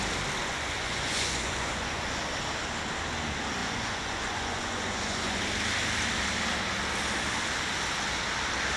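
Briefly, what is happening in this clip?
Wind rushing and buffeting on the microphone of camera glasses, a steady rushing noise with an uneven low rumble, mixed with the hiss of traffic on a wet street.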